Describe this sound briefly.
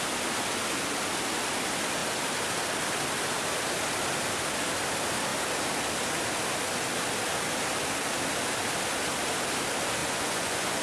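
Waterfall and stream cascades: water pouring over rocks in a steady, loud rush with no breaks.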